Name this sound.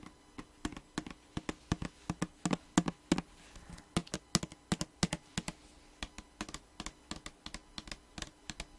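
bottle tapping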